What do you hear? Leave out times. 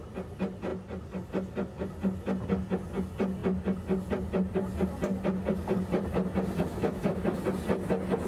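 Narrow-gauge steam locomotive working.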